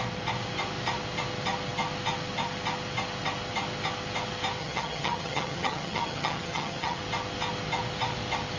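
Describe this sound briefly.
Ania 5 filmstrip projector running faintly.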